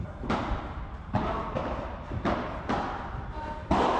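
Padel rally: the ball knocked back and forth by solid padel rackets and bouncing on the court, about six sharp knocks with echoing tails, the loudest near the end.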